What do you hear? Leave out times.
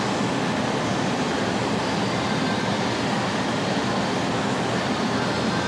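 Steady rushing background noise, even throughout, with no distinct events or voices.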